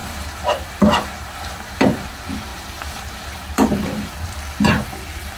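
Shishito peppers and dried anchovies with soy sauce and corn syrup sizzling softly in a non-stick frying pan while being stirred with a metal spoon. About five sharp clicks of the spoon against the pan break the steady sizzle.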